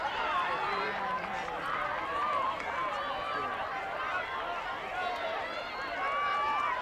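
Many overlapping voices of players and spectators calling out and chattering across the field, a steady hubbub with no single voice standing out.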